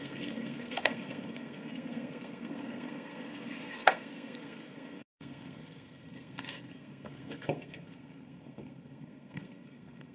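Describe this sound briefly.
Kitchen knife cutting broccoli on a wooden cutting board: sharp knocks at uneven intervals. After them comes a steady hiss with a few scattered knocks.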